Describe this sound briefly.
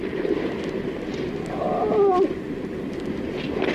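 A herd of zebu cattle moving through a corral.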